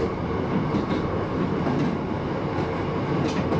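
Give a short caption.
Shin-Keisei 8000 series electric train running, heard from the driver's cab: a steady rumble of wheels on rail with frequent rail-joint clicks and a constant hum.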